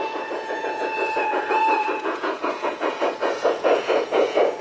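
LGB garden-scale Mallet steam locomotive model blowing its whistle, one steady tone with a brief break that ends about two seconds in, over fast rhythmic chuffing that grows louder as the engine passes close.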